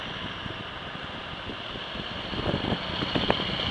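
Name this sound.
truck engine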